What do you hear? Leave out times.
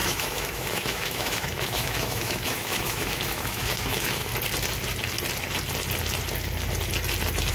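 Hot honey-garlic glaze pouring from a saucepan into a cast-iron skillet of fried chicken thighs, bubbling and sizzling with a steady fine crackle.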